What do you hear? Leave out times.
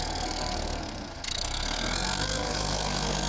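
YuMZ-6 tractor's four-cylinder diesel engine working under load as it ploughs through deep snow, its pitch climbing and falling several times with the throttle.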